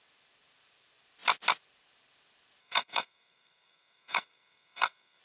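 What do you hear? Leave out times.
Computer mouse button clicks in near silence.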